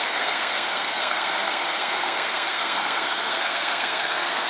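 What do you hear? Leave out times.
Düden Waterfall's several falls pouring into their pool: a steady, unbroken rush of falling water.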